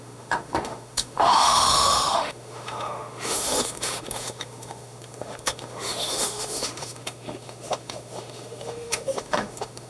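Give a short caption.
Close-miked chewing of steamed king crab leg meat: wet mouth sounds and smacking clicks.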